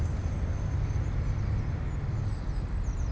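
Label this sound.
rumble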